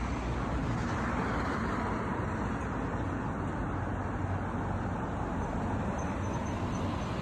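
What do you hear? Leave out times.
Road traffic.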